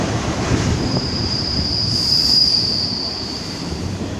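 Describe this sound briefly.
Union Pacific double-stack container train rolling past, its cars rumbling steadily on the rails.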